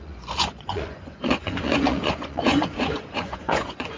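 Close-up biting and chewing of raw red onion: an irregular run of crisp, wet crunches.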